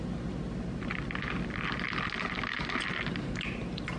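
Quick, dense clinking and rattling in a glass cup of milky coffee as it is stirred with its straw, starting about a second in and stopping near the end, with one sharper clink just before it stops.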